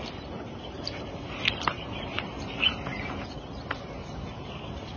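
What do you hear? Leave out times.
A steady high-pitched insect trill runs through, with scattered short bird chirps and a few sharp ticks over a low background hiss.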